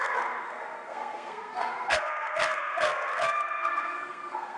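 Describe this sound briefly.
Dogs barking almost without pause, one bark running into the next.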